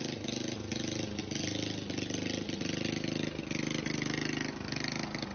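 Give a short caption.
Gas-powered walk-behind lawn mower running steadily while cutting grass, with light ticks of clippings and debris against the deck.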